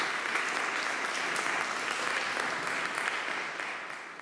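Audience applauding, a dense run of clapping that fades out near the end.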